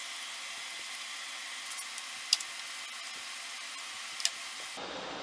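Steady hiss with a few sharp, light clicks, the strongest about two and a half and four and a half seconds in, from a screw being driven by hand back into a mahogany chair's arm joint.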